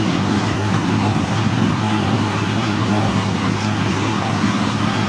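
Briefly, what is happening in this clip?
John Deere combine harvester running steadily while harvesting: a constant low engine hum with a fainter higher tone over it, under an even mechanical rushing noise.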